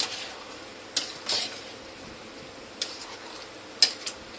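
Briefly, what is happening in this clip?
Long metal spoon stirring rice biryani in a stainless steel pot.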